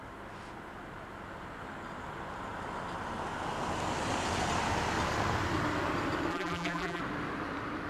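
A road vehicle passing, its tyre and engine noise swelling to a peak about five seconds in and then fading away.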